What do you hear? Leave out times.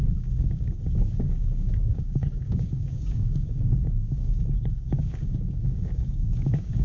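Car driving slowly over a rough, potholed dirt road, heard inside the cabin: a steady low rumble of tyres and engine with many small, scattered knocks and clicks.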